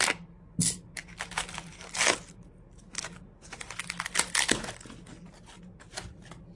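Foam packaging sheet crinkling and rustling in irregular short bursts as it is handled and pulled off the crossbow limb.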